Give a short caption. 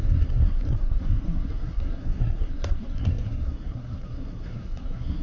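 A moving vehicle.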